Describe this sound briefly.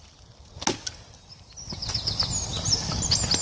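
Wood being chopped with a blade on a log.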